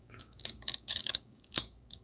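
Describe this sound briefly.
Trading cards being handled, slid and flicked off a small stack.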